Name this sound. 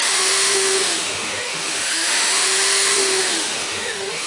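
electric drill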